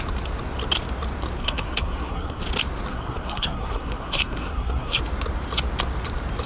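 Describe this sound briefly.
A fixed-blade bushcraft knife carving a piece of wood: irregular short scrapes and clicks as the blade bites and slices off shavings, over a steady low rumble.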